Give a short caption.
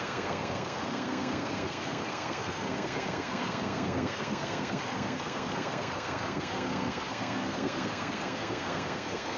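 Modified racing motorcycle engine run hard and loud.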